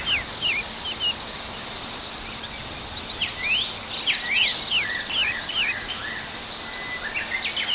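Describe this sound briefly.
Outdoor ambience of birds chirping: many quick rising and falling whistled notes over a steady hiss.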